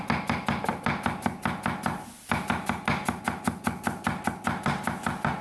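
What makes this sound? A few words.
knife chopping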